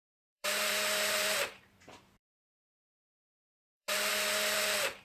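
Electric screwdriver running in two bursts of about a second each, backing out the case screws of a satellite receiver; each burst winds down with a few faint clicks.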